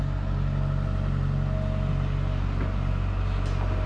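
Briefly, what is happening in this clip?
Diesel engine of a long-reach Sumitomo excavator on a pontoon barge running steadily.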